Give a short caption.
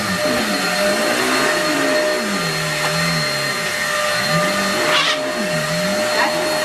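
Eureka Airspeed Exact Pet bagless upright vacuum running on carpet with a steady high whine.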